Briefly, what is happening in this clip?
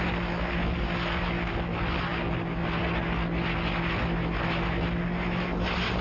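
Polaris RZR 900 side-by-side's twin-cylinder engine running at a steady cruising pace over sand, with gusty wind buffeting the microphone.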